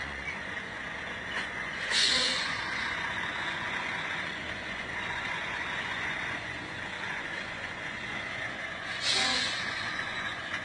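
Semi truck's diesel engine running steadily as the tractor-trailer creeps through a tight turn, with two short air-brake hisses, one about one and a half seconds in and one near the end.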